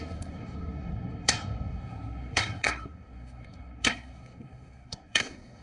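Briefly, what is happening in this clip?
A metal spatula stirring lamb pieces and sliced onions in a large aluminium pot.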